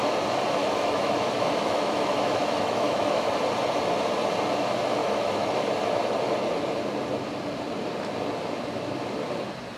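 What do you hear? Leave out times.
Steady rushing noise of a kitchen extractor hood fan on maximum, mixed with the burner of a PT-1 petrol primus stove fitted with a flame spreader.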